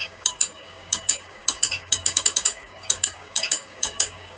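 Quick, irregular clicks of a computer mouse and keyboard as items are selected and deleted one after another, with a fast run of clicks about two seconds in.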